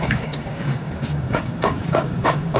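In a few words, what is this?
cylinder head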